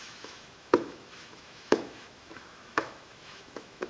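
Red plastic cups clacking as they are handled: three sharp clicks about a second apart, with a few fainter taps between.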